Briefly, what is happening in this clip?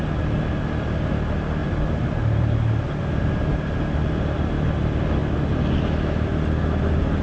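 Bajaj Pulsar N160's single-cylinder engine pulling through the gears.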